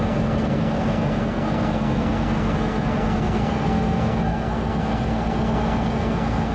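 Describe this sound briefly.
The 2018 Bobcat T870 tracked skid steer's 100 hp four-cylinder Kubota diesel engine running steadily.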